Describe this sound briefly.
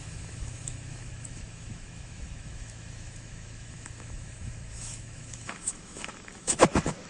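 Footsteps and brushing through dry forest undergrowth.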